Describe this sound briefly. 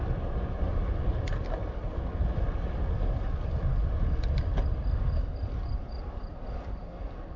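Steady wind buffeting on the microphone and road rumble during a ride.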